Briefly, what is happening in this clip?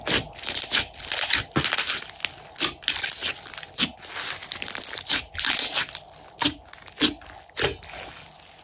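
Hands stretching, squeezing and poking glossy slime, making sticky crackling pops and squelches in quick clusters.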